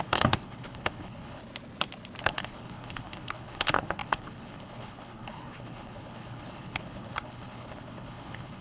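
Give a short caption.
Handling noise from a handheld compact camera: irregular sharp clicks and taps, some in quick runs, over a steady faint hiss.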